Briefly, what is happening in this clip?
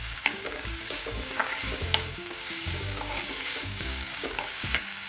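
Onions, green chillies and chopped tomato sizzling in hot oil in a clay pot, stirred with a metal spoon that scrapes and clicks against the pot again and again.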